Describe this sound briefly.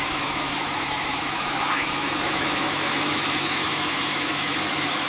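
Band sawmill running steadily, its motor and blade sawing through a teak log.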